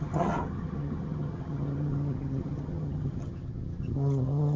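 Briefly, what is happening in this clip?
Nissan Z sports car's V6 engine and exhaust heard from inside the cabin while driving, pulling up through the revs.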